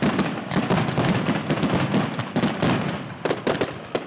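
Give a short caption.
Aerial fireworks going off in a rapid barrage.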